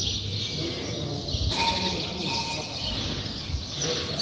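Small birds chirping over a faint outdoor background noise, with a short falling chirp near the end.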